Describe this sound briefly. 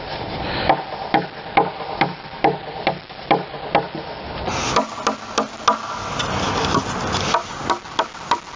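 A Kizlyar Delta knife with an AUS-8 steel blade chopping into a pine board.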